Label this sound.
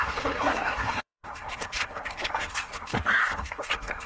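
tile boxes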